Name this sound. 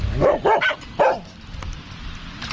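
dog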